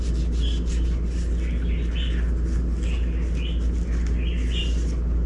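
A wipe rubbed around the inside of a clear plastic phone case: soft rubbing with short, high chirp-like squeaks every second or so. A steady low hum sits underneath.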